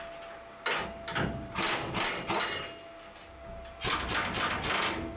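Irregular metallic clanks and knocks from hand tools working on the bolted flanges of stainless keel-cooling pipes as they are undone, in two clusters: one early and one from about four seconds in.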